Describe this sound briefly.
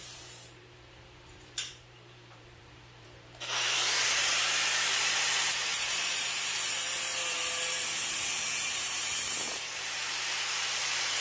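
Angle grinder with an abrasive cut-off disc cutting through a cast iron drain pipe.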